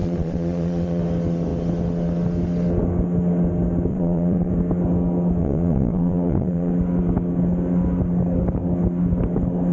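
Jet ski engine running at speed, a steady drone that picks up slightly just after the start and then holds, with rushing water and wind noise on the microphone.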